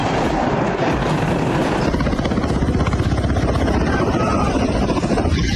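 Attack helicopter with coaxial rotors making a low, fast pass: loud, dense rotor and engine noise with a rapid beating of the blades.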